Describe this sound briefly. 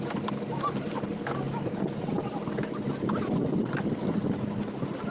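Sounds aboard a small fishing boat on the water: a low steady hum with scattered clicks and knocks.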